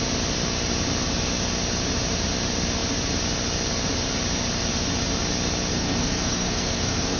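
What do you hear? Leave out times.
Steady hiss with a faint electrical hum and nothing else: the recorded broadcast's sound is missing while its picture runs on, leaving only the tape and line noise.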